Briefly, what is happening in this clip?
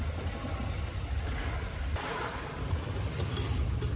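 Small waves washing onto a pebbly shore, swelling and easing a couple of times, under a steady low rumble of wind buffeting the microphone.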